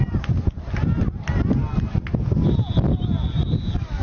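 Voices of spectators and sideline people talking and calling out near the microphone. About two and a half seconds in, a referee's whistle starts: one long, steady blast that lasts into the end.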